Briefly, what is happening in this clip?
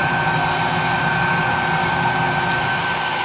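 Bee vacuum running steadily with a constant whine, sucking honey bees off a cluster through its hose.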